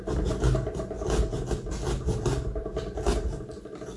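Irregular scraping and rubbing with knocks and dull low thumps as a carved Halloween pumpkin is handled and worked on a table, dying away near the end.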